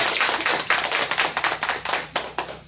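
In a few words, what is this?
applause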